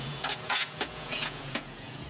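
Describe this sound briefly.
A metal serving spoon scrapes and clinks against a large aluminium biryani pot and a steel plate as rice is scooped out, in about ten irregular sharp strokes. A low steady hum runs underneath.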